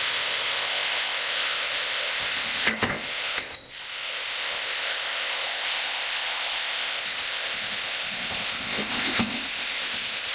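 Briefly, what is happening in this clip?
Beef and onions sizzling loudly in a hot wok, stirred with a wooden spatula.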